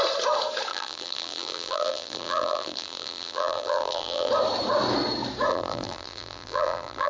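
Short animal calls repeated over and over, about one or two half a second in irregular runs, over a faint steady high whine.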